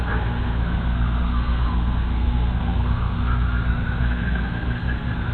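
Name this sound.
siren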